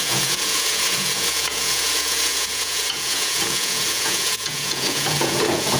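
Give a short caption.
Chopped onion and garlic sizzling steadily in hot oil in a frying pan: the aderezo base frying.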